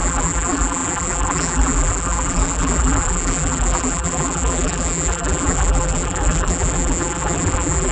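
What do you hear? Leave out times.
Steady, high-pitched drone of insects in the trees.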